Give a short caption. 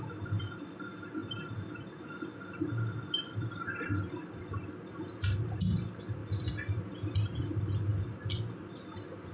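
Wooden pestle grinding chili paste in a wooden mortar (ulekan and cobek).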